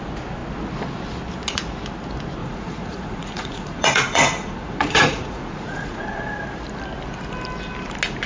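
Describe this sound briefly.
Aluminium foil crinkling, with clicks and soft knocks, as sauced seafood and noodles are tipped out of a metal pan onto a foil-lined tray.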